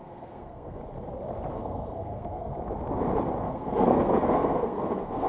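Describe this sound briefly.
Wind rushing over an action camera's microphone and a snowboard sliding and scraping on packed snow during a downhill run. The rush swells and eases several times as the rider turns.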